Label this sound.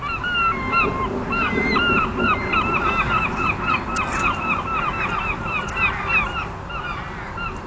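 bird flock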